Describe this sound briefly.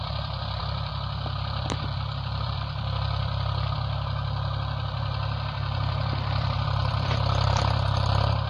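Mahindra 265 DI XP tractor's three-cylinder diesel engine running steadily while it pulls a rotavator through tilled soil.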